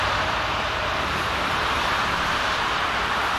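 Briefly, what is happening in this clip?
Boeing 747-400's four turbofan engines running as the airliner rolls along the runway: a steady, loud rush of jet noise over a low rumble.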